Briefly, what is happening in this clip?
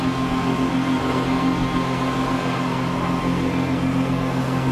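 Several Honda 250 hp V6 outboard motors on a speedboat running at steady high speed: a constant, even-pitched engine drone over the rush of wind and wake water.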